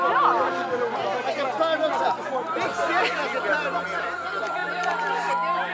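Several people talking at once: overlapping group chatter.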